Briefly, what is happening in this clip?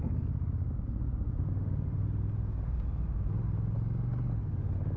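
Honda Rebel 1100 DCT's parallel-twin engine running under way on the road, its note shifting as the bike speeds up and slows, under a steady rumble.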